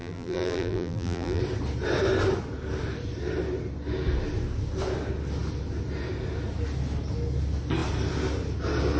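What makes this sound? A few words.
breathing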